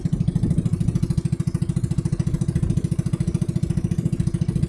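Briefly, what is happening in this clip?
Small engine of a motorized wooden boat running steadily with a rapid, even beat.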